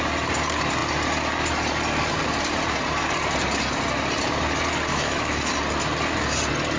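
ATV (quad bike) engines running steadily at low revs as the quads ride slowly along a dirt track, a constant low drone.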